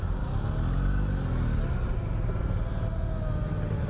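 Harley-Davidson LiveWire One electric motorcycle pulling away and maneuvering, its electric drive whine rising and falling in pitch with the throttle over a heavy low rumble.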